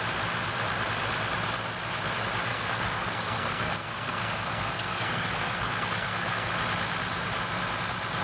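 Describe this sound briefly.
Ford 7840 tractor's six-cylinder diesel engine running steadily while pulling a plough through stubble, as the tractor drives past.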